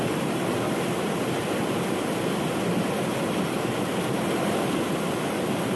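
Whitewater rapids of a mountain creek tumbling over boulders below a waterfall: a steady, even rush of water.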